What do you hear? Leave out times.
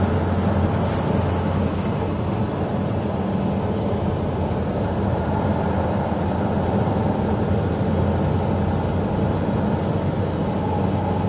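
Car interior noise while driving on a snow-covered road: the engine hums steadily under even tyre and road noise.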